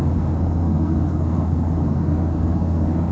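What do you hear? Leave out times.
Steady low drone of a Boeing 737-800 in flight, its CFM56-7B turbofan engines and the airflow over the fuselage heard from inside the cabin. It holds even, with no change in pitch or level.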